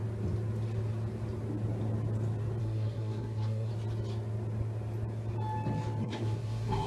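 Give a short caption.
Otis traction elevator car in operation: a steady low hum throughout.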